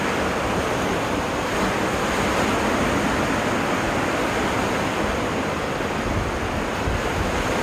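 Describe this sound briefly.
Waves breaking on a freshwater lake beach.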